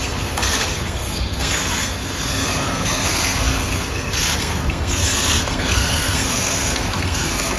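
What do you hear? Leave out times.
Battery-powered remote-control toy monster truck: its small electric motor and plastic gearbox whirring in short repeated bursts of throttle as it drives over a stone-tiled floor.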